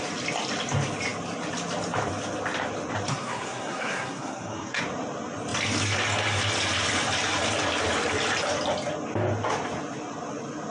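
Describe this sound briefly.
Kitchen tap running onto pieces of cut beef cow's foot being rinsed and rubbed by hand in a plastic basin in the sink, with splashing and a few light knocks.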